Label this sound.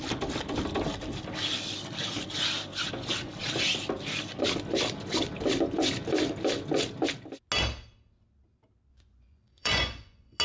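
scrub brush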